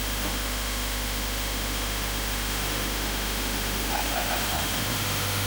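Steady electrical hum with a constant buzz of many fixed tones over even hiss, unchanging in pitch. A patchier rustling noise joins about four seconds in.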